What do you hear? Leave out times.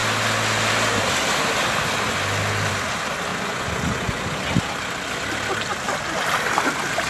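Isuzu Bighorn 4x4 driving through a flooded track, engine running and water splashing around its wheels.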